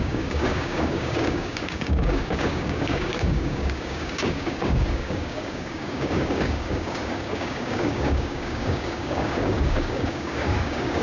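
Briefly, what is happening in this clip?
Steady rushing water noise with irregular low thumps, from a Mini 6.50 racing sailboat's hull moving through the sea, heard inside its small cabin. Under it are scattered clicks and rustles as hot water is poured from a Jetboil stove cup into a freeze-dried meal pouch and stirred.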